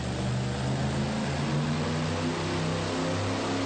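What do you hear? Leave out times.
A supercharged Chevrolet pulling truck engine runs at a loud, steady pace on the starting line.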